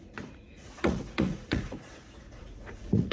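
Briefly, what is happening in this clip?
Hammer tapping a freshly glued replacement sole onto a Birkenstock sandal to press it down: dull knocks in small irregular groups.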